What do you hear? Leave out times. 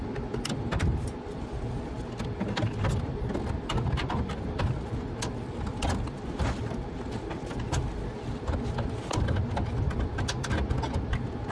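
Irregular light clicks and metallic clinks over a steady low hum.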